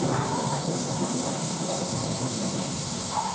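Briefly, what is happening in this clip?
Steam locomotive and its coaches moving along a station platform.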